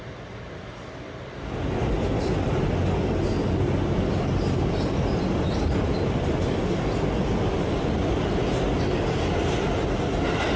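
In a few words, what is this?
subway train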